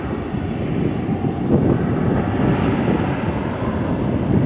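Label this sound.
jet engine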